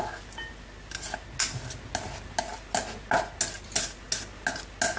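Chopsticks clicking against a stainless steel mixing bowl while salad is scraped out into a serving bowl: a run of light, sharp clicks, about two to three a second from about a second in.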